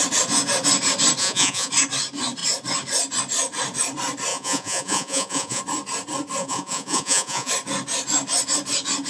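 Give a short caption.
Abrasive stone on the guide rod of a fixed-angle knife sharpener, stroked rapidly back and forth along a kitchen knife's edge in an even rhythm.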